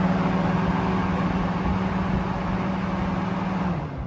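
Two electric radiator cooling fans running at high speed on the relay harness's high-speed circuit: a loud, steady rush of air over a motor hum. About four seconds in, power is cut and they wind down.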